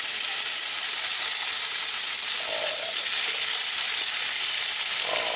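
Fluke (summer flounder) fillets frying in butter in a cast-iron skillet: a steady, even sizzle.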